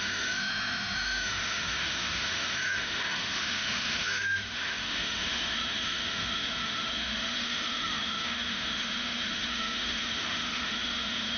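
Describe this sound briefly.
Star SR-32J sliding-head CNC lathe cutting metal under flood coolant: a steady hiss of coolant oil pouring over the tooling, with a constant machine hum.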